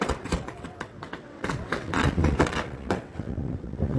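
Fireworks display going off: a rapid run of sharp bangs and crackles from bursting shells, growing denser and louder with deep rumbling booms from about one and a half seconds in.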